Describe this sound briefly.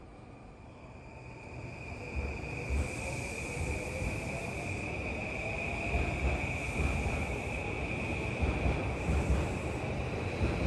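A JR Yamanote Line E235-series electric commuter train pulling out of the station. Its traction-motor whine rises in pitch as it speeds up, and the wheel and rail rumble grows louder. A steady high-pitched whine runs on above it.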